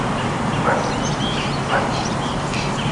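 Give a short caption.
Small birds chirping on and off in short, high calls over a steady low background rumble, with a few soft crunching sounds.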